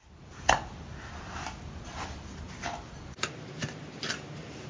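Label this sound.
kitchen utensils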